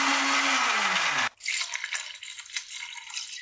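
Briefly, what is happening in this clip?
Electric blender blending a banana milkshake in three runs.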